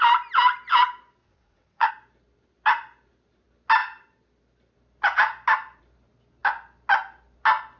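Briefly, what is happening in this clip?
A man imitating wild turkey calls with his own voice, hand cupped to his mouth.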